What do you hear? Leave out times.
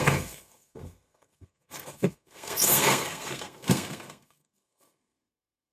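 Unpacking sounds: a cardboard box being slit open with a utility knife and its flaps handled, a series of scrapes and knocks.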